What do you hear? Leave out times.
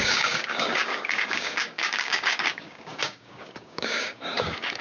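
Plastic pill bottle of tablets being handled and shaken, a dense run of rattling clicks.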